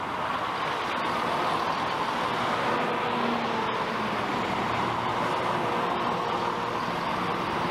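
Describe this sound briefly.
Passenger multiple-unit train running past close by, a steady rumble of wheels on rail with a faint engine hum.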